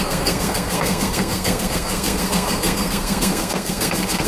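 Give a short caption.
Steam locomotive Spreewald running along the track on its uphill climb: a steady rumbling run with a few sharp clicks at uneven intervals as the wheels pass over rail joints.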